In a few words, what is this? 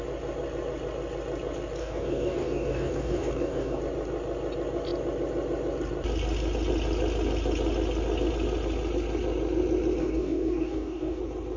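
car exhaust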